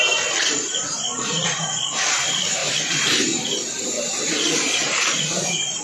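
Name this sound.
voices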